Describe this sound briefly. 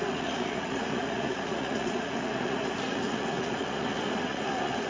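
A steady mechanical hum with a rushing noise and a few held tones underneath.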